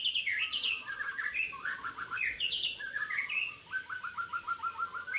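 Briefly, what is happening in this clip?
Caged zebra doves (perkutut) cooing in short repeated notes all through, with three loud bursts of rapid chirping birdsong over them.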